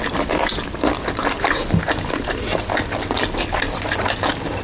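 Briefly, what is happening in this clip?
Close-up eating sounds of two people eating noodles and dumplings with chopsticks: chewing, biting and wet mouth clicks and smacks, scattered unevenly. A faint low hum comes and goes underneath.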